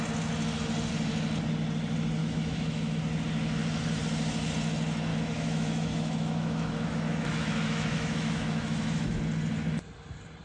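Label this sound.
truck engine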